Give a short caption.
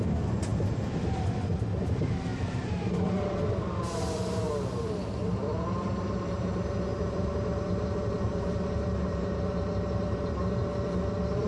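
2009 NABI 40-SFW transit bus under way with its Caterpillar C13 diesel engine and ZF automatic transmission, heard on board: a steady low engine rumble with a whine from the drivetrain and axles.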